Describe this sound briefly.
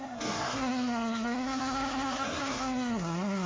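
FPV quadcopter's brushless motors whining steadily in flight, the pitch wavering slightly with throttle.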